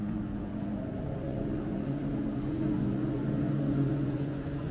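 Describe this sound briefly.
Road traffic at a city intersection.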